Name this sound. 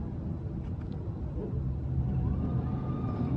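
roller coaster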